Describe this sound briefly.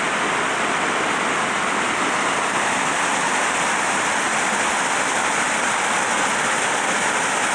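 Mountain creek rushing over small stepped weirs.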